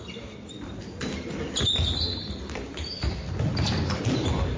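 Handballs bouncing and slapping on the floor of a large sports hall and on hands as they are passed, in a quick run of sharp strikes with echo, and a brief shoe squeak about two seconds in.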